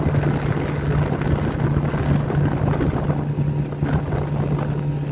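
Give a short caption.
Outboard motor of an inflatable motorboat running steadily at speed, with water and wind rushing past.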